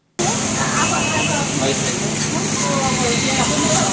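Roadside ambience starting just under half a second in after a brief silence: a steady hum of traffic with faint voices talking in the background.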